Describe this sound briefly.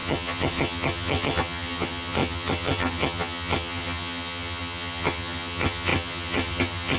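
Stylus tapping and clicking on a pen tablet during handwriting.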